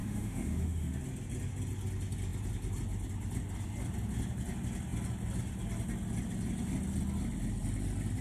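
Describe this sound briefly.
Engine of a hot-rodded mid-1950s Chevrolet with a hood scoop, idling loudly and steadily as the car creeps along at walking pace.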